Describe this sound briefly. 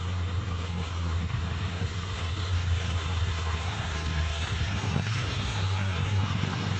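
Auto-rickshaw engine running steadily with a low hum while the three-wheeler drives along, with road and wind noise from the open sides, growing slowly louder.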